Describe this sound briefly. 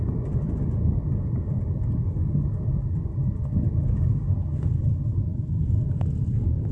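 Steady low rumble of engine and road noise from a moving vehicle, heard from inside as it drives along.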